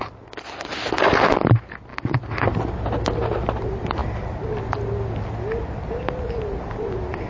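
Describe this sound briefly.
Pigeon cooing.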